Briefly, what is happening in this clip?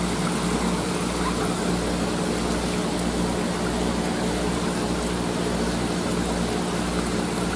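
Steady hum of an aerated tank's water pump with an even low pulsing, over the continuous trickle and hiss of running water.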